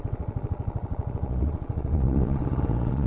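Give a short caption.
Royal Enfield Classic 500's single-cylinder engine running on the move.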